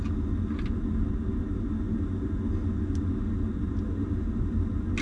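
A steady low rumble of an engine running, with a few faint clicks.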